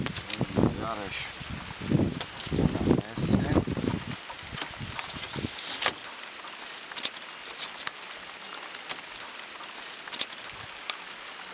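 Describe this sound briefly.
Wind buffeting the microphone in a heavy low rumble, over the light clacks and taps of split spruce shakes being handled and set in place on a roof by hand.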